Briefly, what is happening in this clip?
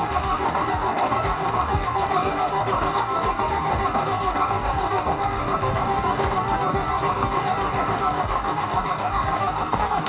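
Bobcat 743 skid-steer loader's engine running steadily, driving the axle so that a wrench braced on the axle bolt can break it loose.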